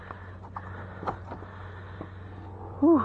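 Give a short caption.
Light knocks and rattles of a wire crab trap being handled on a small boat's deck over a steady low hum.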